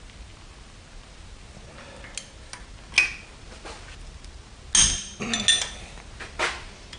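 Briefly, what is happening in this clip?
Steel hand tools clinking on the engine's manifold studs and nuts as a stud is tightened with a ratchet wrench.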